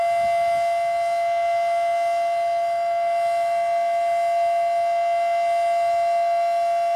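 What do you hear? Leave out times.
GCS Model 3 outdoor warning siren winding up.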